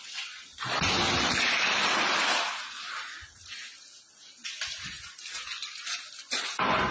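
Tempered glass partition panels shattering. A sudden crash about half a second in runs on for over a second as a rush of breaking and falling glass fragments, a shorter crash comes near three quarters of the way through, and a hammer blow brings another sudden loud shatter near the end.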